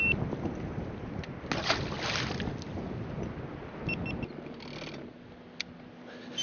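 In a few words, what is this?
wind noise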